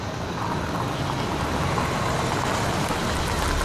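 A car's engine running as the car rolls in, its low rumble growing louder near the end.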